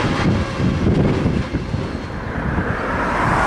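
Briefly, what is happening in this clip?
Freight train of container and tank wagons rolling past, its wheels clicking steadily over the rail joints.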